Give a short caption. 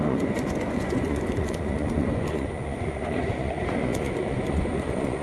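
Skateboard wheels rolling steadily over rough asphalt, a continuous rolling noise.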